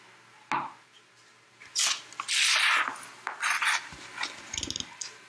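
Objects being handled: a sharp click, then a loud scraping rub about two seconds in, followed by a string of clicks and knocks and a low thump.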